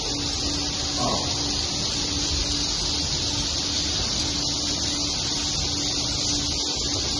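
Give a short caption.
Dense, steady high-pitched twittering of a large flock of swiftlets flying inside a swiftlet house, under a low steady hum that drops out now and then.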